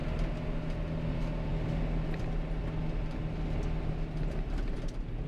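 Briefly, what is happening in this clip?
John Deere 6420 tractor's four-cylinder diesel engine running steadily at road speed, heard from inside the cab as a constant low drone.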